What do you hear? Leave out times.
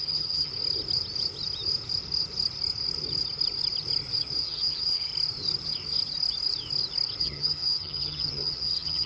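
Meadow insects stridulating in the grass: a continuous shrill buzz with a fast, even pulse. A faint low rumble sits underneath.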